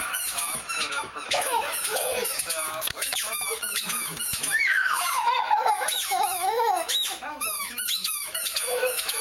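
Squeaky toddler shoes squeaking with every running step, a rapid run of high squeaks, several a second. A young child's voice rises and falls near the middle.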